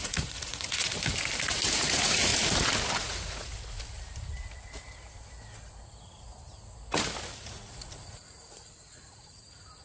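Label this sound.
forest ambience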